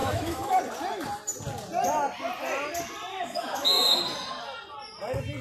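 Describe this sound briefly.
A basketball bouncing on a hardwood gym floor during play, repeated thumps echoing in a large hall, with shouting voices and two short high sneaker squeaks.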